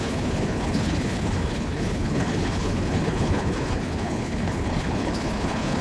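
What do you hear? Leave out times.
Freight train cars of hoppers, boxcars and tank cars rolling past close by: a steady, loud rumble of steel wheels on the rails, with clickety-clack over the rail joints.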